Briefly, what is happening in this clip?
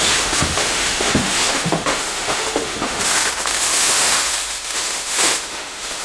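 Nylon salon cape rustling and swishing as it is pulled off and bunched up by hand, along with the crinkling of a plastic package.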